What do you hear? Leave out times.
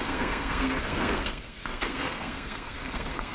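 Mountain bike descending a loose dirt-and-gravel trail at speed: wind rushing over the camera microphone and tyres rolling over grit, with scattered clicks and knocks from the bike over bumps.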